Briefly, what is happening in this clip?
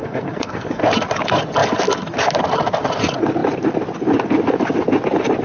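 Jhaalmuri (spiced puffed rice) rustling and crackling as it is tossed by hand in a steel bowl: a dense, uneven run of light crackly clicks.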